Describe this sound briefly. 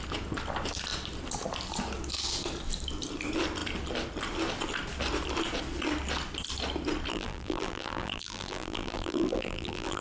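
Close-miked eating sounds of two people biting and chewing juicy fresh fruit, blood orange segments among it, with many short sharp wet clicks and smacks.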